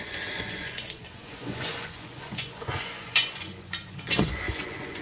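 A few light metallic clicks and taps as a brass compression isolating valve is handled and offered up onto copper pipe, the sharpest about three and a half and four and a half seconds in.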